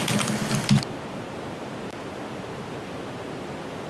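Computer keyboard keystrokes: a few quick clicks in the first second, the last one the loudest, then a faint steady hiss of room tone.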